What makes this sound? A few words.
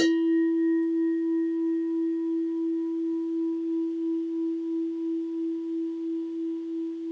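bell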